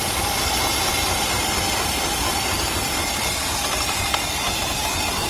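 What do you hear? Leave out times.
Mercedes 420SEL's 4.2-litre V8 running with one fuel injector pulled out and spraying into a cup, so that cylinder gets no fuel. The owner blames the car's misfire on a bad KE-Jetronic fuel distributor.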